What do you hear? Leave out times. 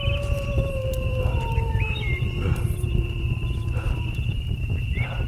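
Eerie ambient soundscape: a steady low rumble under a constant high whine.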